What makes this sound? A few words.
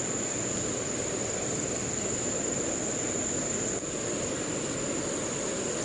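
insect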